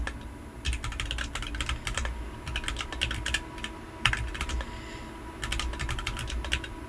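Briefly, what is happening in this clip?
Continuous typing on a BM43 40% mechanical keyboard fitted with Ms Piggy switches: quick runs of keystroke clacks in bursts with short pauses between them. One keystroke late on is noticeably louder.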